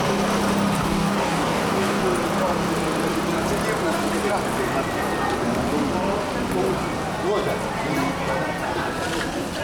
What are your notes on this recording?
This recording is one of a series of recording, mapping the changing soundscape around St Denis (Recorded with the on-board microphones of a Tascam DR-40).